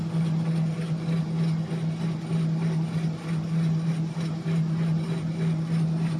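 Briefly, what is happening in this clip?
Double-knife-roll Dutch beater for paper pulp running: a loud, steady machine hum from its electric motors and knife rolls, over the wash of pulp slurry churning round the trough.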